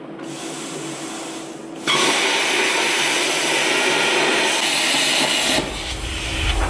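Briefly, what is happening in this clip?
Plasma cutter cutting a notch in metal plate.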